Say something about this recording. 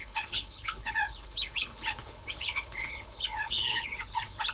Soundscapes > Nature
Pintades Donzy Le National
A bunch of guinea fowls emitting their strange chuckles. Arguing at ~ 3'50. Recorded at Donzy-Le-National, Bourgogne, France, may 2025 EM272 mics.
chuckle, farm, guinea-fowl, pintade